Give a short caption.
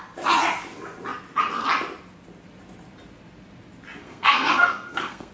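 A puppy barking and yipping in short bursts.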